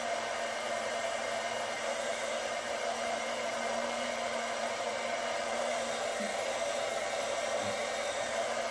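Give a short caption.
Handheld hair dryer blowing steadily.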